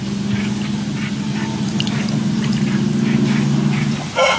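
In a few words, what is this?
chicken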